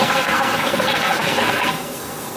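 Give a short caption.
Hookah bubbling as a long draw is pulled through the hose and the water in the base.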